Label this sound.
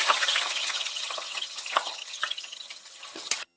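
frying sizzle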